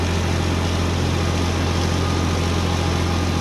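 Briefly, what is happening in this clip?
Farm tractor's diesel engine running at a steady speed, heard from the driver's seat, with a low hum that does not change while it drives a mower through the rows.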